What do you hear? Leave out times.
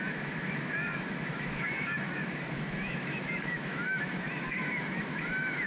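A flock of birds calling.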